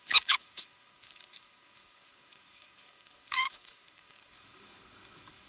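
Mostly quiet room tone broken by three brief high-pitched squeaky chirps, each falling in pitch: two close together about half a second in and one at about three and a half seconds. They are sound sped up along with a timelapse of the picture.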